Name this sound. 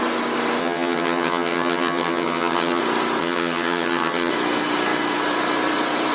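sawmill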